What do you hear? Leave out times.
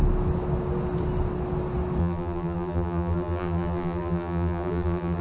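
Cabin noise of a Siemens S70 streetcar running between stops.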